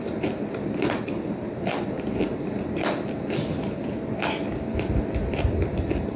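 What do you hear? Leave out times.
A person biting and chewing crunchy nzu (calabash chalk, a dried edible clay) close to the microphone.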